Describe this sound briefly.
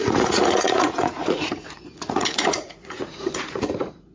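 A cardboard toy box being opened and unpacked by hand: packaging rustling and crinkling, with hard plastic toy parts and Play-Doh tubs clattering and knocking as they are pulled out and set down.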